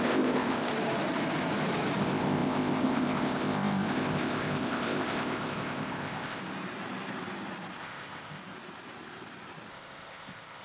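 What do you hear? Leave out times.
Freight train hauled by two class 143 electric locomotives passing through the station, with a steady rumble of wheels on rail.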